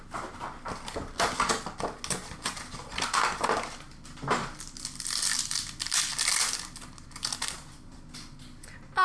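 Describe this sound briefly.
Plastic wrapping crinkling and tearing as a sealed box of trading cards is opened, with the cardboard box and cards being handled. The sound is a run of irregular crackles and clicks.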